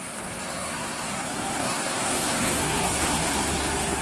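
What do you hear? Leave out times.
A Mitsubishi light dump truck's diesel engine and tyres passing close by.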